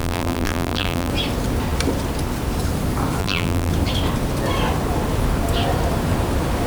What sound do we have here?
Soundscapes > Nature
Ambience Street CalmWind
ambient, atmosphere, background, calm, city, field-recording, light-breeze, nature, outdoor, soundscape, street, weather, wind